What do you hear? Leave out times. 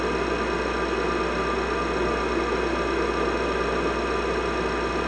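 Steady whir and hum of a running IBM 5150 PC, from its power-supply fan and spinning hard disk.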